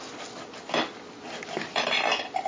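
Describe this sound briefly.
A steel steak knife and fork clinking and scraping against a ceramic plate while a thick rib eye is cut, giving a string of sharp clicks.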